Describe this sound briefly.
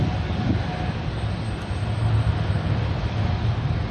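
Cathay Dragon Airbus A330-300 on final approach with landing gear down, its jet engines a steady rumble that grows gradually louder as it comes closer.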